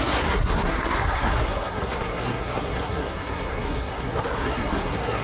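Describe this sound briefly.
Sea waves washing with wind buffeting the microphone: a steady rush that swells louder several times.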